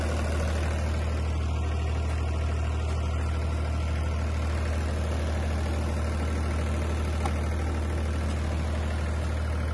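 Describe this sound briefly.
Mahindra 15 kVA generator's diesel engine running steadily at an even speed, a loud, unchanging low drone.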